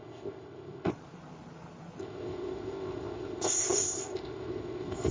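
Things handled on a tabletop at a plate: a light knock about a second in, then a short, loud hissing scrape a little past halfway, with more knocks and the start of another hissing scrape near the end.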